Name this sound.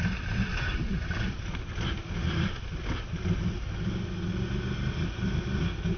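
ATV engine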